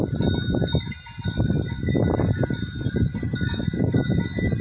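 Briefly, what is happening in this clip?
A grazing flock of sheep and goats, their bells clinking and ringing faintly, under a heavy, uneven low rumbling noise.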